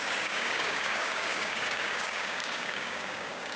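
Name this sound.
crowd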